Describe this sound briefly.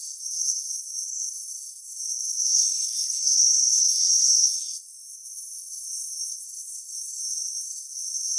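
Japanese waxwings calling.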